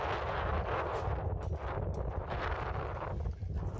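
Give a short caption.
Strong wind buffeting the microphone.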